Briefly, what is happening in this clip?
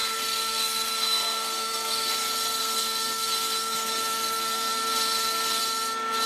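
Table saw running with a steady whine as it rips thin strips of wood along the fence.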